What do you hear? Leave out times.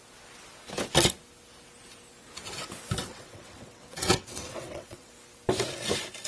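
Thin Sitka spruce guitar top plates being handled: short knocks and rubs of wood on wood.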